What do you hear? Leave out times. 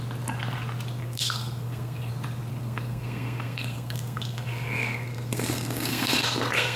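Close-miked eating: biting into and chewing a piece of corn on the cob coated in seafood-boil butter sauce, with scattered short crunches and clicks. A steady low hum runs underneath.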